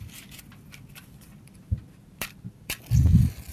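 A matchstick struck against a matchbox: sharp scraping clicks about one and a half, two and two and a half seconds in, then a short hiss as the match catches, over a low rumble.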